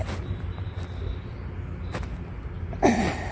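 A few sparse, irregular clicks from a socket ratchet with a 15 mm socket tightening a license plate bracket bolt, over a steady low hum. A short spoken 'yeah' comes near the end.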